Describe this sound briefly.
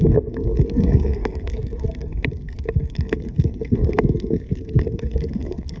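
Muffled underwater rumbling and sloshing from water moving around a submerged camera, uneven in level, with many short sharp clicks scattered through it.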